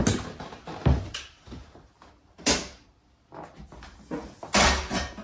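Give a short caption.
Scattered clicks and knocks of hands working the metal door and cover of a circuit-breaker panel.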